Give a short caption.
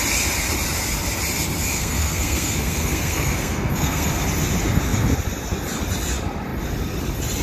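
Tank cars, covered hoppers and boxcars of a slow-moving CN mixed freight train rolling by: a steady rumble of steel wheels on the rails, with a few short knocks.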